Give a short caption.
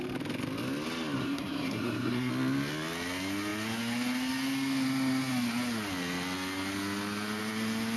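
Motorcycle engine running on the move, its pitch repeatedly climbing and dropping as the rider accelerates and eases off through the gears.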